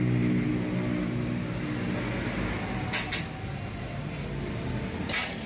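Metal fork clicking sharply against an iron griddle a few times, twice about three seconds in and twice more near the end, as martabak dough is folded and pressed over its meat filling. Under it, steady background noise and a low hum that fades over the first two seconds.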